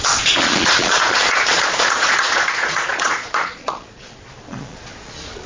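Audience applauding for about four seconds before it stops, followed by a few faint knocks.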